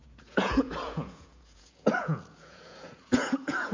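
A man coughing several times into a tissue, in separate loud coughs spread over the few seconds.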